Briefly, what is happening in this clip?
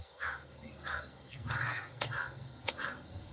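A crow cawing over and over, and three sharp taps of a hen's egg being cracked against the rim of a stainless steel bowl, the last tap the loudest.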